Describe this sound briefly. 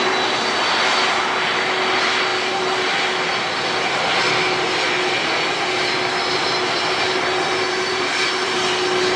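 Boeing 747-400's General Electric CF6 turbofan engines running at low power on the ground: a steady jet rush with a high whine and a lower hum.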